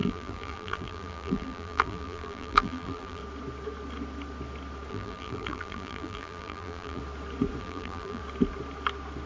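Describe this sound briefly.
Underwater ambience recorded by a camera in the water over a coral reef.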